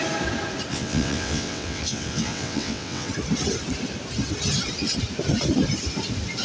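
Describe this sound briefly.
Freight train of covered hopper wagons rolling past close by. The wheels clatter and thump irregularly over the rails against a steady rumble.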